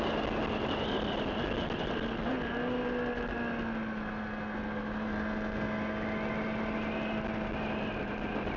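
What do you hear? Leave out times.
Kawasaki ZX-6R inline-four sport bike cruising, heard from the rider, with heavy wind rush over the helmet or camera microphone and a steady engine drone beneath it. The engine note eases down a little in steps as the bike slows slightly.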